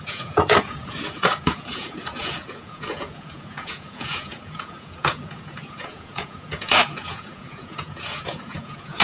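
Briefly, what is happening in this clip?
Thin wooden craft pieces being worked free and trimmed by hand from a pre-cut wooden sheet: scattered, irregular sharp clicks and snaps.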